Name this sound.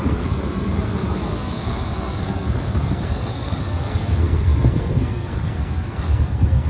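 vehicle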